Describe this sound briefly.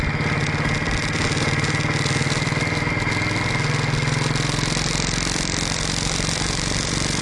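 Motorcycle engine running steadily while riding at road speed, mixed with rushing wind and road noise over the microphone.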